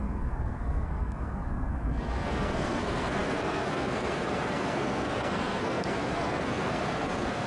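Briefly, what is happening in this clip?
Low rumble with a few loud bumps.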